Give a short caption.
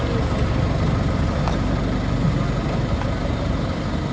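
A truck engine idling steadily, with people talking in the background.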